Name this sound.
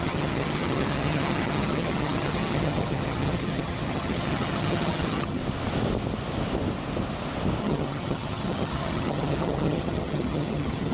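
ocean waves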